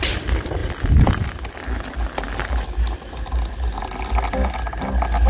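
Hot water poured from a kettle onto ground coffee in a paper pour-over filter, splashing and trickling, while the soaked grounds bubble.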